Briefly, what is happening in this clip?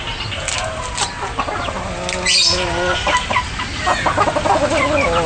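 Chickens clucking.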